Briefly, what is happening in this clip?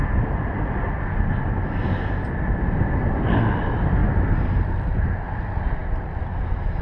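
Wind buffeting the microphone of a camera mounted high on a steel tower, giving a steady, fluctuating rumble.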